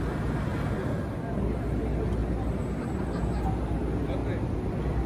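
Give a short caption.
Steady exhibition-hall ambience: a constant wash of crowd babble and machinery hum, with no single sound standing out.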